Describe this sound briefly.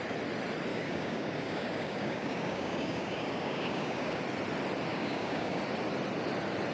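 Ocean surf breaking and washing up the sand, a steady rushing sound.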